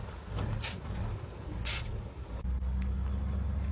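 Loaded three-axle truck crawling downhill: low engine rumble with two short, sharp hisses about a second apart, typical of air-brake bursts. Past the halfway point the sound changes abruptly to a steadier low engine drone.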